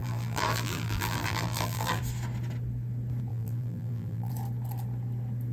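Plastic candy-kit sachets crinkling and plastic parts clicking as they are handled and set down on a wooden table, for about two seconds from half a second in, with a couple of sharper clicks. After that only a low steady hum and a few faint ticks remain.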